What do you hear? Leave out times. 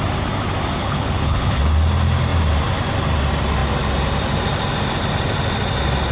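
2008 Buick Lucerne's 4.6-litre Northstar V8 idling steadily with the hood open.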